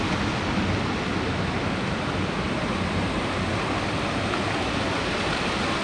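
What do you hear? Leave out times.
Waterfall cascading over limestone ledges into a pool: a steady rush of falling water.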